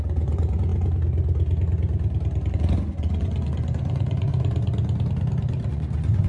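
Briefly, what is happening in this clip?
Harley-Davidson Dyna's air-cooled V-twin on a Vance & Hines exhaust firing up and running with a deep, loud exhaust note, revved up briefly a couple of times as it is ridden slowly along.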